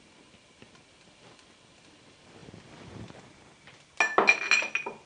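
Kitchen dishes clinking: a quick cluster of sharp, ringing clinks about four seconds in, as a small dish is set down among others, then one lighter click near the end.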